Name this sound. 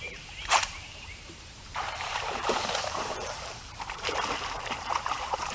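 fish splashing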